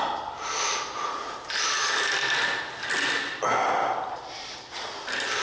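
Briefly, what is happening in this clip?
Cable machine worked through tricep pushdown repetitions.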